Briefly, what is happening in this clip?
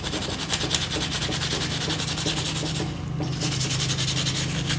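Rapid scrubbing of a small diecast metal model-car body with a brush and scouring pad in a pot of liquid, stripping its paint.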